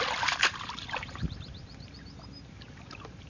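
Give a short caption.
Muddy water being bailed out of a shallow pool with a bucket.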